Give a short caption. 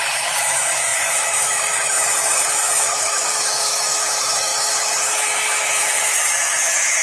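Angle grinder with an abrasive cut-off disc, machine-fed by a CNC router, cutting into a metal vise. A steady, loud grinding with a high whine that wavers a little in pitch.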